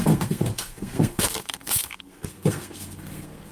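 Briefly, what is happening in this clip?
Handling noise as a camera is moved and set in place: the microphone rubs and rustles against clothing.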